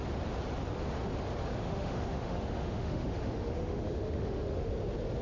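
Light airplane's engine and propeller running steadily in flight, a loud unbroken drone.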